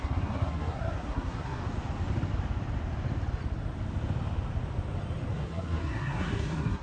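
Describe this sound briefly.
Motor vehicle running along a road, a steady rumble with wind on the microphone.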